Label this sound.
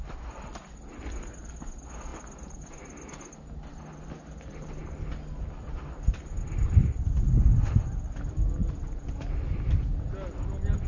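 footsteps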